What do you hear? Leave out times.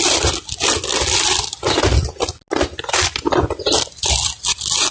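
Scratchy, crackly rustling close to the microphone, coming in irregular bursts broken by short silent gaps.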